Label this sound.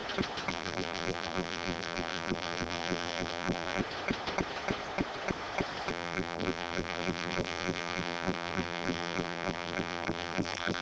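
ticking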